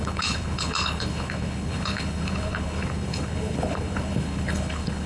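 A poodle eating from a plastic bowl: faint chewing with short, sharp clicks, the two loudest within the first second and fainter ones scattered after.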